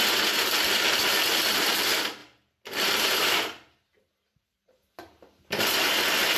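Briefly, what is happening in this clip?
Electric mixer grinder running with pitted dates in its steel jar, grinding them toward a paste. It runs in three bursts.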